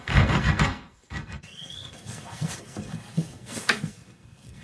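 A flat steel file scraping the wooden tip of a yew longbow in a couple of rough strokes, taking it down where the Sharpie marks show it rubs inside the horn nock. After a cut come faint handling ticks and two brief high squeaks that rise and fall.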